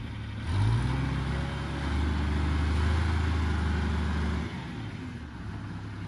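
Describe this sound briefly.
John Deere wheel loader's diesel engine working, revving up and down several times.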